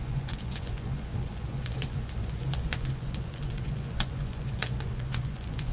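Wood campfire of dry sticks and split logs burning, crackling with sharp, irregular pops over a low steady rumble.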